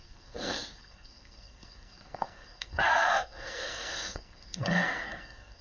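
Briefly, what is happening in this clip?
Several loud sniffs and breathy exhales from a person eating spicy noodles.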